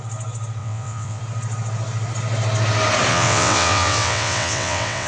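Diesel locomotive hauling a goods train passes at speed. Its engine gives a deep, pulsing throb, with a rushing rumble that swells to a peak about halfway through as the locomotive goes by.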